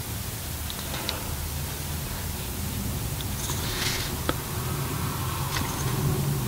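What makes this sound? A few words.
paintbrush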